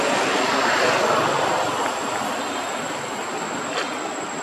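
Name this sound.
background noise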